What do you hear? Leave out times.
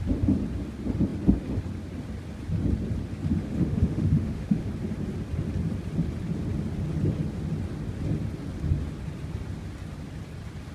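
Thunder.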